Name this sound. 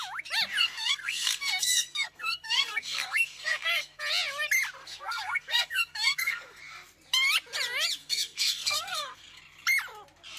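parrot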